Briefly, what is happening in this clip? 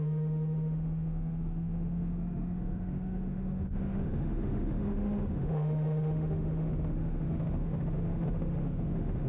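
Chrysler 200C's four-cylinder engine heard from inside the cabin while accelerating.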